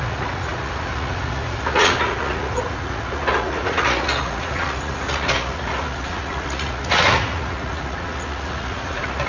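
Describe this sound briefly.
Excavator's diesel engine running steadily while its grapple claw crushes and breaks up a pile of wooden house-demolition debris, with several sharp cracks and crashes of splintering timber.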